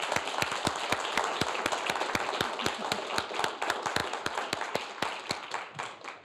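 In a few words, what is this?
applause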